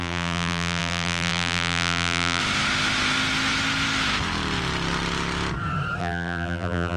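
A car doing a burnout. Its engine revs up and holds high while the spinning rear tyres screech continuously. About four seconds in the revs drop, and near the end the tyres give short, separate squeals as the engine revs again.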